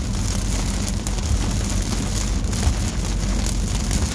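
Heavy monsoon rain falling on a car's roof and windshield, heard from inside the car, with many small drop ticks over a steady low rumble of engine and tyres on the wet road.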